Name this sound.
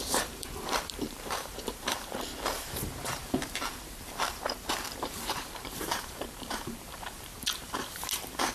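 chewing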